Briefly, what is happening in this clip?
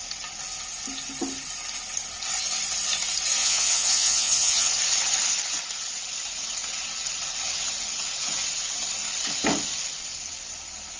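Ginger-garlic paste and chopped green chilli sizzling in hot oil in a non-stick frying pan.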